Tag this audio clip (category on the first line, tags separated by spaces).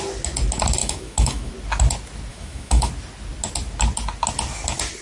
Sound effects > Objects / House appliances
clicks computer game